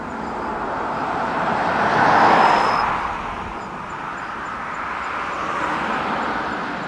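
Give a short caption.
Boeing 777-300's twin jet engines rumbling in the distance as the airliner climbs away after takeoff, the sound fading gradually.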